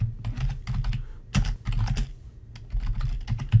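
Typing on a computer keyboard: a quick, uneven run of keystrokes entering a short phrase.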